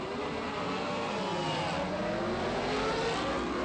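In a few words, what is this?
motorcycle engines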